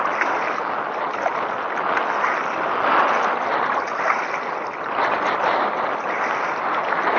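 Water splashing and rushing against a kayak in a strong tidal current, with small splashes throughout and a louder surge near the end.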